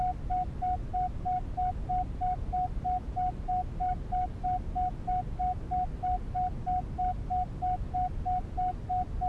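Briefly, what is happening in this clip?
Isochronic tone.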